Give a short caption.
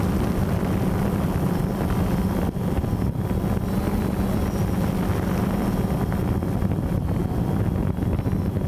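Quadcopter drone's motors and propellers humming steadily, mixed with wind on the microphone.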